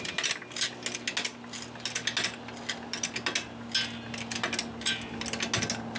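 Small jack being pumped to raise a rear axle: an irregular run of metallic clicks and clanks, several a second.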